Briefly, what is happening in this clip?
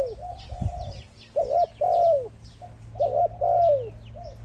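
Spotted dove cooing over and over.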